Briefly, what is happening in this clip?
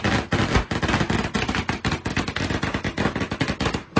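A long string of firecrackers going off in a rapid, continuous crackle of bangs, with a few brief breaks.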